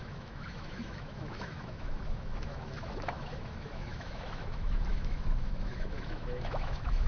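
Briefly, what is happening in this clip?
Wind buffeting the microphone in a low rumble that swells and eases in gusts, over water lapping at the shore.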